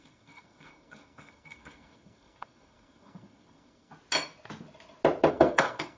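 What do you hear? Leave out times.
Wire whisk stirring batter in a ceramic mixing bowl: rapid light scraping and clicking against the bowl.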